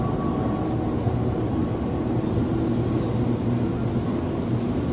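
Tobu 8000 series electric train pulling out of the station at low speed: a steady running hum from its motors and wheels, with a few even tones.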